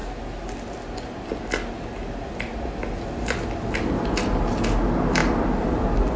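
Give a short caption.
Close-up eating of soft matcha cream cake: chewing with scattered wet mouth clicks and smacks.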